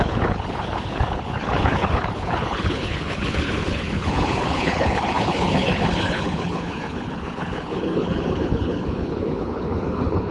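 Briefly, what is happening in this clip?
A freight train of covered hopper cars, led by a diesel locomotive, passing close at speed: a dense rumble and clatter of steel wheels on the rails.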